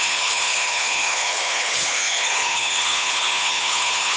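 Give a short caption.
Circular saw running while making repeated shallow kerf cuts across a 2x4 to clear the waste from a notch.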